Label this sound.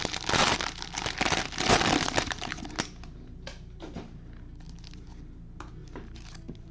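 cellophane wrapper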